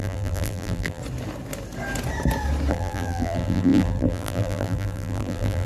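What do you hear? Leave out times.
Spoon knocking and scraping against a mixing bowl as cake batter is stirred by hand, in scattered short clicks.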